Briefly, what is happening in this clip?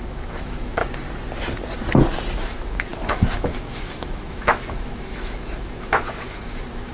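Pages of a thick paperback book being leafed through: scattered soft paper rustles and flicks.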